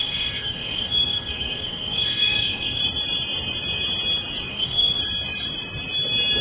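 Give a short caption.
Insects calling in chorus: a steady, shrill, high drone.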